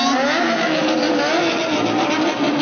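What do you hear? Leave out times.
Several bosozoku motorcycle and car engines revving over one another, their pitches rising and falling in repeated long sweeps.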